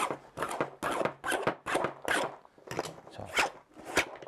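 Utility knife blade slashing and scraping repeatedly across the fabric of a tool pouch, about two or three rasping strokes a second. It is a cut test: the fabric scuffs but does not cut through.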